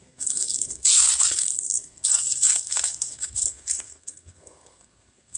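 Footsteps crunching through dry fallen leaves and twigs on dirt, an irregular crackle of steps that stops about four seconds in.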